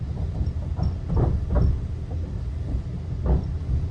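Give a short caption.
Inside a Mark 5 sleeper coach moving slowly: a steady low rumble with irregular clunks as the wheels run over the track, about seven in all.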